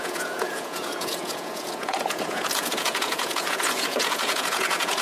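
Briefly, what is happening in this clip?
Scrubbing a soapy alloy wheel with a wash mitt and a wheel brush: fast, uneven rubbing and scraping strokes.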